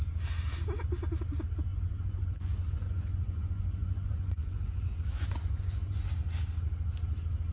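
Steady low rumble of a running car heard from inside its cabin.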